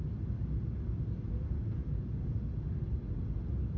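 Steady low rumble inside the cabin of a Boeing 737-900 on final approach: its CFM56 jet engines and the rushing airflow, heard from a window seat by the wing.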